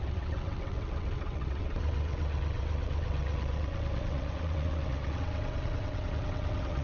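Universal U445 DT tractor's four-cylinder diesel engine running while driving, a steady low rumble heard from the cab. A higher tone in it rises slightly in pitch through the middle.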